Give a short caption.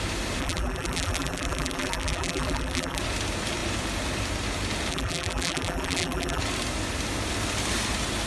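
Steady cabin noise of a vehicle driving through heavy rain: a low rumble of engine and road with the hiss of tyres on the wet road and rain on the windscreen.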